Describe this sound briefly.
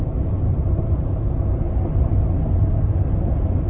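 Steady engine and tyre rumble inside a van driving at highway speed, with a faint steady hum over the low road noise.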